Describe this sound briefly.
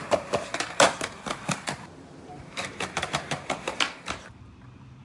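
Skateboard clattering on concrete patio pavers: three quick runs of sharp clacks and knocks from the wheels and board, with short pauses between.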